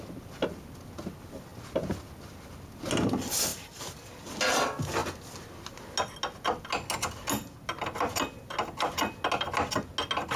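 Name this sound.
ratchet wrench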